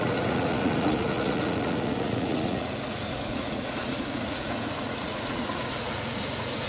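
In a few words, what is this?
corn sheller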